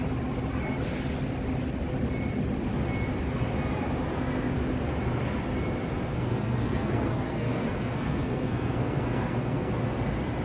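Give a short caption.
Steady city traffic noise: a low, constant rumble of engines and tyres from a busy multi-lane road.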